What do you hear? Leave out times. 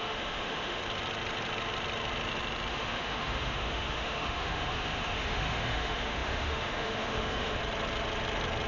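Toyota Camry (XV55) petrol engine idling steadily, heard up close in the open engine bay.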